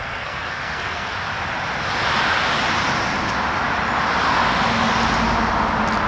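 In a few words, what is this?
background noise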